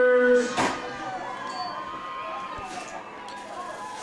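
A voice holding one drawn-out sound for about half a second, a single sharp click just under a second in, then faint murmuring voices in the background.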